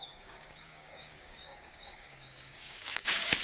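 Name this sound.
songbird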